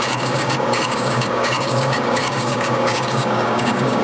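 Metal lathe cutting a cast metal ring with a carbide insert bit: the machine runs steadily with a low hum while the cut scrapes and throws off chips, giving many small ticks.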